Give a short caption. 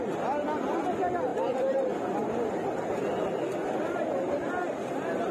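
Busy crowd chatter: many voices talking at once, steady throughout, with no single voice standing out.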